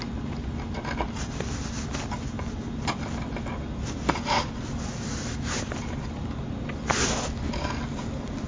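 Pencil compass scraping on plywood as it marks a radius: a few short, scratchy strokes over a steady low hum.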